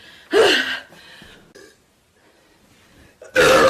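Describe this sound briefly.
A woman belching repeatedly: a series of loud burps.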